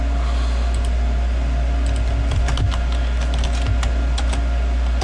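Typing on a computer keyboard: scattered faint keystrokes over a steady low hum, with one louder click near the end.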